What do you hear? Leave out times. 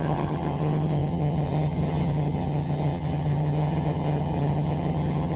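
Motorcycle engine running at road speed.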